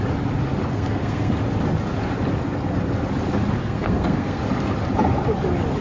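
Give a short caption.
Steady hum and wash of a river boat on the water, with wind on the microphone. A few short, sharp sounds stand out over it.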